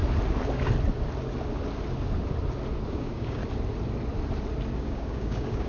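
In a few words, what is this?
wind and waves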